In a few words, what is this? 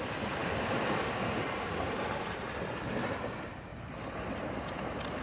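ocean waves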